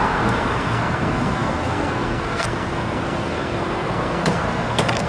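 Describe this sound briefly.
Steady outdoor hum of road traffic.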